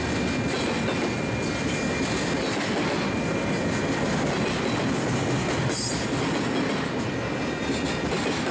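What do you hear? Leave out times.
Double-stack intermodal container cars rolling past: a loud, steady rumble of steel wheels on the rails with wheel clatter, and thin high ringing tones over it.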